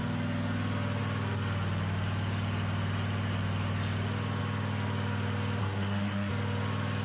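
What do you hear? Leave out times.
Kawasaki V-twin engine of a Toro Dingo compact track loader, just started and running steadily.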